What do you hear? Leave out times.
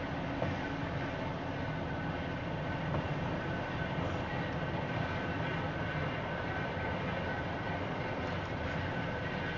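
A small diesel shunting locomotive running steadily as it is slowly turned on a turntable, with a steady high whine and a few light clanks.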